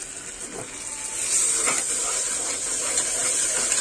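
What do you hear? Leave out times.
Browned onions with ginger-garlic paste and ground spices sizzling in hot oil in a pot, stirred with a spoon that clicks and scrapes against the pot.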